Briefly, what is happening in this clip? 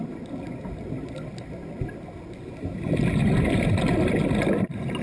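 Scuba diver breathing through a regulator, heard underwater through the camera housing.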